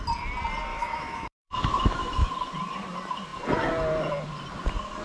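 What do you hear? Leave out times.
A flock of sheep grazing in the rain: several short low bleats and the clink of sheep bells over the steady hiss of falling rain.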